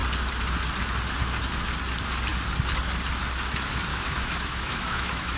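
Light rain falling: a faint, even patter with scattered small ticks.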